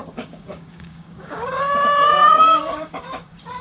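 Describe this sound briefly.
Backyard chickens clucking in the coop.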